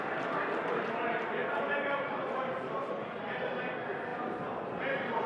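Hubbub of many overlapping voices in a large, echoing sports hall, with no single voice standing out.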